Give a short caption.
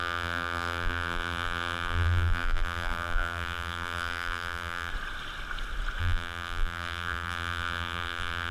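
Shallow ocean water sloshing and lapping around a camera held at the waterline.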